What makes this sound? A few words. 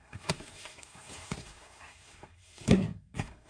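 unpacking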